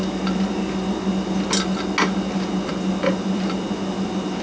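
A few sharp, irregular clicks and light taps as a 3D-printed gear-and-pinion test rig is handled, over a steady low hum.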